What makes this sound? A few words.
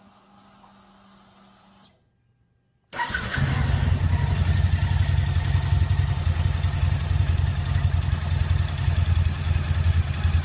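motorcycle engine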